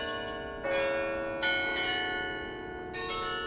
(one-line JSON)
{"title": "Haarlem, 2009, Bells of Sint-Bavokerk, invisisci", "latitude": "52.38", "longitude": "4.64", "altitude": "8", "timezone": "GMT+1"}